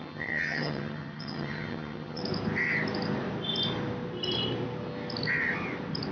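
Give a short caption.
Birds chirping.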